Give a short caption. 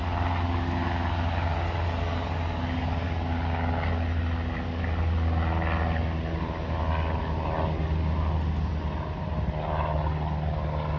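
Aircraft engine noise on an airport ramp.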